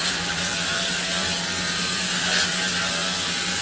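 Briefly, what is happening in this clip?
Electric dog-grooming clippers buzzing steadily as they shear a dog's long coat.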